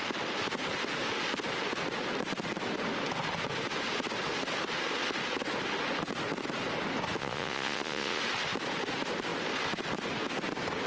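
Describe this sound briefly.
Professional aerial fireworks display: a dense, unbroken barrage of shell bursts and rapid crackling, many reports overlapping with no pause.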